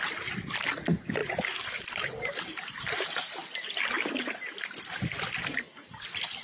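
Kayak paddle strokes dipping and splashing in the river, with water trickling off the blades, about one stroke a second. There is one louder thump about a second in.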